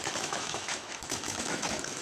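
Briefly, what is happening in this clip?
Paintball markers firing rapid, irregular strings of shots, many sharp pops close together throughout.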